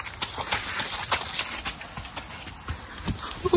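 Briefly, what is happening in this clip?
A draft-cross horse's hooves knocking and thudding in a few irregular steps as it hops up out of a shallow creek onto the muddy bank.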